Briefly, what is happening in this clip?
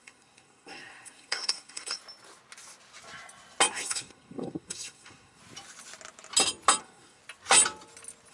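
Scattered metallic clinks and knocks of hand work on a VW Mk2 rear axle beam, as a shock bolt and nut are fitted through the mount by hand.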